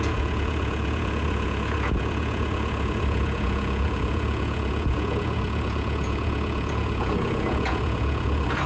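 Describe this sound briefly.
Perkins diesel engine of a JCB 212S backhoe loader running steadily while the backhoe boom and bucket are worked.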